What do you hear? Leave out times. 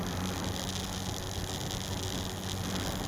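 HobbyZone Super Cub RC plane's electric motor and propeller running in flight, a steady hum with wind hiss, heard from a camera mounted on the plane.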